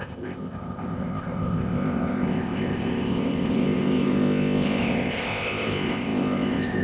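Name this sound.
machine hum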